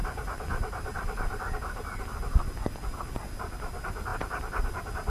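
German Shepherd Dog panting rapidly in a quick, even rhythm, with a few faint clicks around the middle.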